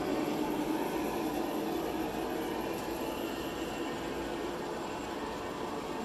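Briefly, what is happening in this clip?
G-scale model freight train rolling past.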